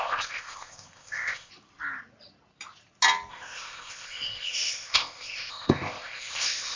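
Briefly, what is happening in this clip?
Turkey pieces frying and sizzling in a large iron kadai, stirred with a long metal skimmer ladle that scrapes and clicks against the pan.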